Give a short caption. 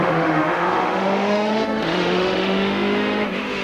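Rally car engines at full effort on a stage, the note rising and falling repeatedly as the cars brake, change gear and accelerate hard.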